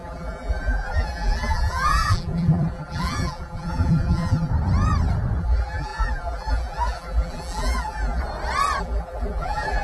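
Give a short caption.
Tiny 1S FPV quadcopter with 2-inch props flying.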